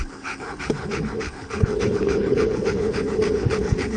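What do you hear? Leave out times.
Standard Poodle panting, recorded ten days after left arytenoid lateralization for laryngeal paralysis, with breathing that has no stridor.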